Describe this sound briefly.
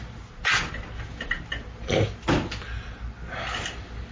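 A city bicycle being handled and checked by hand: scattered rattling and clicking.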